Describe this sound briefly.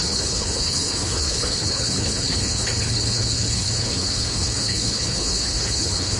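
Steady high-pitched chirring of insects, with a low steady rumble beneath from the propane griddle burners heating a lidded cast iron pot of boiling water.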